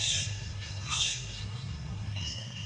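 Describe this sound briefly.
A series of harsh, high-pitched animal calls, about seven in all. Several slide down in pitch, and the last two are the longest. A steady low rumble runs underneath.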